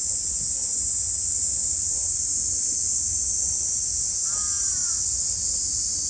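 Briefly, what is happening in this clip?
Cicadas in a steady, shrill chorus.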